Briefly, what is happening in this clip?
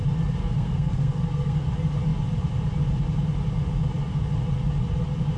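Steady rumble of a wide, low river waterfall, whitewater pouring over the falls, heaviest in the low range.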